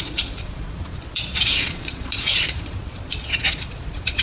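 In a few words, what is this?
vegetable peeler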